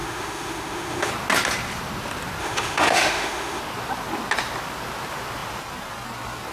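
Freestyle skateboard knocking and clacking on asphalt as tricks are done: several sharp knocks of tail and wheels on the pavement, the loudest about two and a half seconds in.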